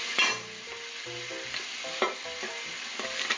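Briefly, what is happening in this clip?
A knife chopping garlic on a wooden cutting board: sharp, irregular chops, some in quick runs, over a steady hiss.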